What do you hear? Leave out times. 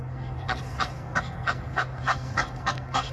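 Egyptian geese honking.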